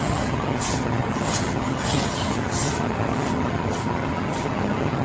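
Kitchen exhaust fan running with a steady whooshing hum, with short hissing bursts on top every half second or so.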